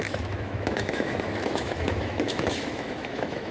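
Fireworks going off overhead: a rapid, uneven run of sharp cracks and pops, several a second, over a low rumble that fades in the first second.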